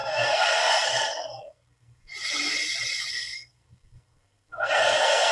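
A woman taking slow, deep belly breaths: three long, airy breaths, each about a second and a half, with short pauses between them.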